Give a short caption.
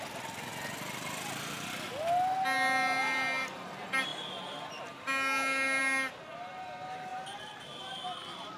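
Crowd voices and shouting in the street.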